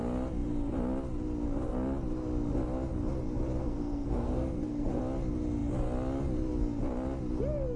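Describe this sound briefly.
Yamaha YZ250F dirt bike's 250 cc four-stroke single-cylinder engine, heard from the rider's seat with wind on the microphone, accelerating and shifting up through the gears, its pitch climbing and falling back with each shift.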